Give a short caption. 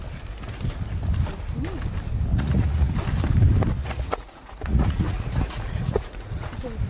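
A group walking on a dirt trail.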